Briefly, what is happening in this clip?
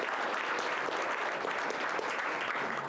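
Audience applauding, many hands clapping at once.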